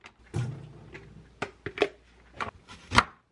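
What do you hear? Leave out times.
Lettuce leaves rustling.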